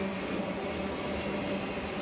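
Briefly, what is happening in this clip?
Freight train autorack cars rolling past: a steady rumble of steel wheels on rail, with short high-pitched wheel squeals coming and going.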